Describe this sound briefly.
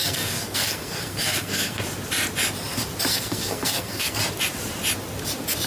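Black felt-tip markers scratching on paper in many short, irregular strokes as two people draw spiky leaves. The sound is faint.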